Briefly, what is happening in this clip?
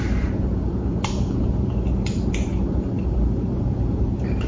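Scattered soft clicks and squishes of a metal squeeze-handle scoop dishing mashed potatoes onto waffles, over a steady low hum.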